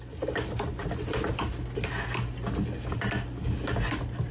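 Vertical stainless steel sausage stuffer being cranked, with irregular clicks and wet squelches as the ground catfish mixture is forced through the stuffing tube into the casing; one louder click about three seconds in.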